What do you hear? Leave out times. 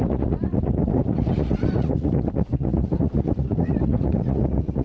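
Small gasoline engine of a motorized outrigger boat running steadily, mixed with wind on the microphone.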